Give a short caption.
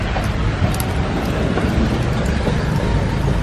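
A wood fire crackling now and then under a grill of squid, with a few sharp faint snaps over a steady low outdoor rumble.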